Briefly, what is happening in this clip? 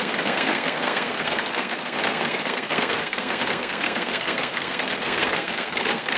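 Hailstones falling steadily, a dense clatter of many small ice pellets striking the lawn and paving stones.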